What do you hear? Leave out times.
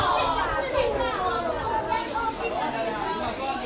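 Several children's voices shouting and calling out over one another, with chatter behind them.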